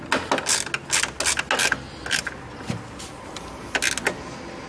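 Irregular sharp clicks and knocks of gloved hands handling plastic and metal fittings around an engine's throttle body, thickest in the first couple of seconds with two more about four seconds in.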